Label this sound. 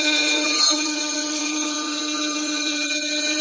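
CNC mill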